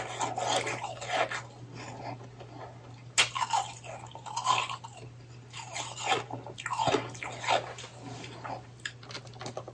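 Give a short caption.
Close-miked chewing of powdery ice.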